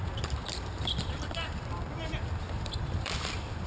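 A single sharp crack about three seconds in from a hockey stick striking during play on a sport-court rink, with a few lighter stick clicks before it, over a steady low rumble.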